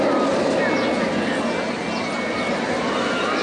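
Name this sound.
roller coaster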